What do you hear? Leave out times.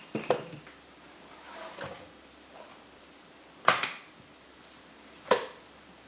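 Rolling pin and hands working bread dough on a rolling mat on a kitchen counter: a few sharp knocks and taps, the two loudest late on, over a steady background hiss.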